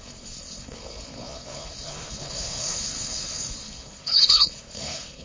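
Yamaha TT-R trail bike's single-cylinder four-stroke engine running at low, varying throttle, heard from on the bike. A brief high-pitched call cuts in about four and a half seconds in.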